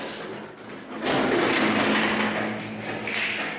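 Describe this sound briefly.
Irregular scraping and rubbing strokes as plaster of Paris is worked by hand onto a ceiling moulding.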